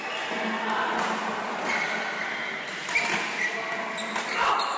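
Doubles badminton rally: racket strikes on the shuttlecock, with a sharp hit about three seconds in and more near the end, over the players' footwork on the court.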